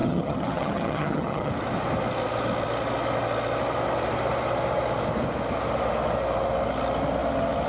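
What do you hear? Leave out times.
Vintage tractor engine running steadily as it pulls a plough through a stubble field.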